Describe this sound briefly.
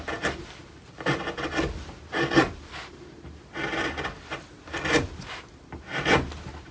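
Carving gouge pushed by hand through alder wood: short scraping, slicing cuts in quick runs, with brief pauses between runs.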